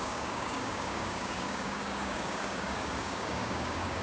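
Steady background noise, an even rumble and hiss with a faint low hum, like distant traffic or ventilation.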